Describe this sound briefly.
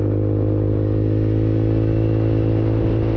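150cc Super Hornet automatic motorcycle engine running on the road.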